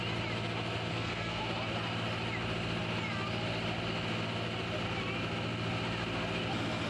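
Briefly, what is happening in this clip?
Engine of a covered river passenger ferry running steadily under way, a constant low hum.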